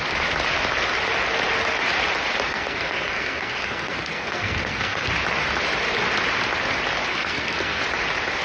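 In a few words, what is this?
applause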